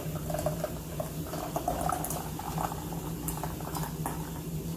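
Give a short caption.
Thick chocolate syrup pouring from a stainless steel pot into a plastic canning funnel over a glass jar.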